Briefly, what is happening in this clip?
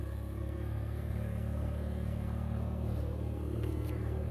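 Kubota RTV500 utility vehicle driving, its engine running at a steady low hum.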